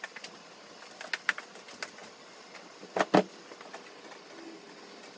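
Household items being handled during tidying: scattered light clicks and taps, then two louder knocks close together about three seconds in.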